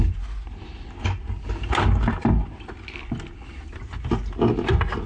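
Honda Civic's plastic fuel pump and sending unit assembly being worked out of the fuel tank by hand, clattering and knocking against the tank opening. Sharp knocks come about one and a half seconds in, again half a second later, and near the end.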